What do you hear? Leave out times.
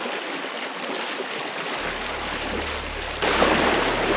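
River water rushing and splashing around a raft.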